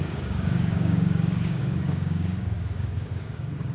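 A motor vehicle's engine running with a low, steady hum that swells for about two seconds in the middle.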